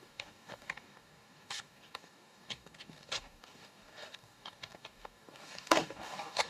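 Small screwdriver clicking and scraping against the hard plastic face plate and jaw parts of a Teddy Ruxpin's head as it is pried at to remove hot-melt glue, in irregular taps with a louder knock about five and a half seconds in.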